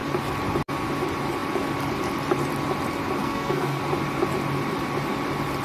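Egg bhurji sizzling on a hot tava while a spatula scrapes and pushes it to the sides, over a faint steady hum. The sound cuts out for an instant about half a second in.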